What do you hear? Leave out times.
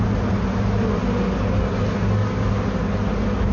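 Honeybee colony humming: a steady low drone of many bees together that swells and eases slightly.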